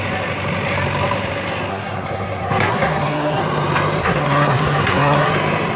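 JCB backhoe loader's diesel engine running steadily. It gets louder about two and a half seconds in, and a few short knocks and clunks follow over the next couple of seconds.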